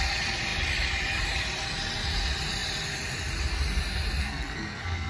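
Model train running past close by: a steady whir and rolling wheel noise from the Kato AC4400CW locomotives and the tank cars on the track, easing off a little as the locomotives go by and the tank cars follow.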